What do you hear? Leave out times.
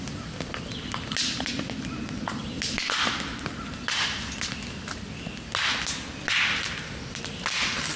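Hatchet strikes splitting cedar on a chopping stump, coming as irregular sharp knocks, beside a wood fire that crackles and hisses.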